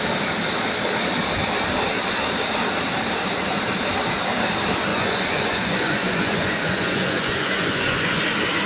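Waterfall rushing steadily: an even, unbroken noise of water falling onto rocks and into the pool below.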